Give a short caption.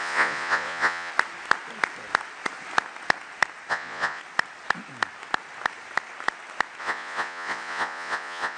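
Audience applauding.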